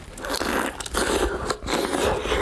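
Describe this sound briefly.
Close-miked eating sounds: a person biting into and chewing grilled balut, with irregular wet mouth noises.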